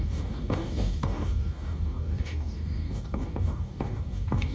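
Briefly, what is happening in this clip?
Pencil writing on paper in short, irregular scratching strokes, over a low steady hum.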